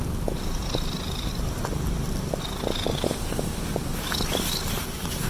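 Tabby cat purring faintly and steadily while its head is being scratched.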